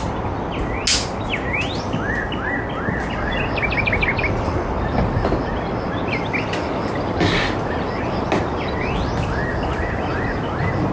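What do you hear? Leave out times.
Camera gear being set down on a wooden desk: a handful of sharp knocks and clicks spread through, over a steady background hiss with small birds chirping in short runs of quick calls.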